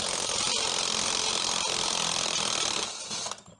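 Cordless impact wrench hammering on a lawn mower's blade bolt to loosen it, running for about three and a half seconds and then stopping.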